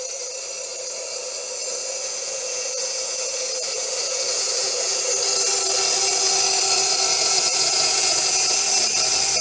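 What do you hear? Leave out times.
Ultrasonic cavitation erosion tester running: the 20 kHz sonotrode tip vibrating in water gives a loud, steady, high-pitched hiss and whine of cavitation.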